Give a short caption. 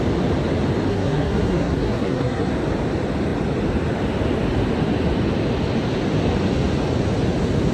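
Ocean surf breaking on a sandy beach, a steady rushing noise with no breaks.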